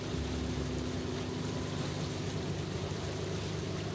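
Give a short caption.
Boat engine running steadily, a low hum with several tones, under a steady rush of wind and water noise.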